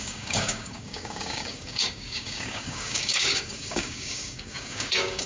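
Sheet-metal control board box knocking and scraping against the blower housing as it is fitted into place: about five separate sharp metallic knocks, one near the end with a short ring.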